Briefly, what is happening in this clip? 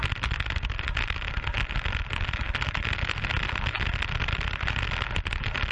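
Racing kart at speed, heard from its onboard camera: steady wind rush over the microphone with the kart's engine running underneath, its pitch rising and falling now and then through the corners.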